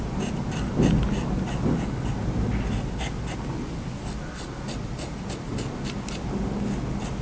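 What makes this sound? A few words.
razor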